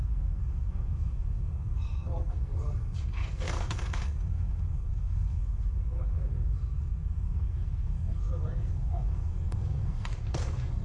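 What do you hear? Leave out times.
Skateboard on concrete: urethane wheels rolling with a heavy low rumble, and many sharp clacks and knocks as the board is popped, lands and strikes the concrete ledge during repeated 5-0 bigspin-out attempts.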